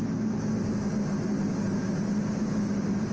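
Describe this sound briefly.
Steady in-cockpit noise of an A-10 Thunderbolt II in flight: its two TF34 turbofan engines and the rushing air, a constant drone with a low hum.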